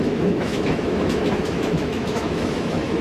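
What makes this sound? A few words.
steam train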